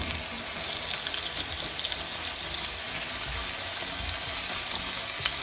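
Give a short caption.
Spice-coated pangas fish steaks frying in a little oil in a pan: a steady sizzle with fine crackling throughout.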